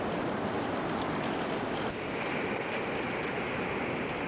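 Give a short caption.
Ocean surf breaking, a steady rushing noise with wind on the microphone.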